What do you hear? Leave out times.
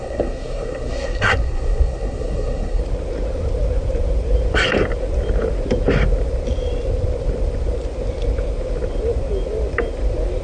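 Steady low rumble of wind and water on a kayak-mounted camera, with a faint steady hum. A few sharp clicks and knocks of handled gear come through.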